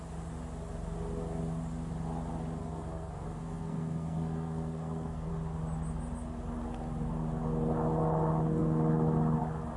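Steady engine drone: a low hum at an even pitch that swells about seven and a half seconds in and eases again near the end.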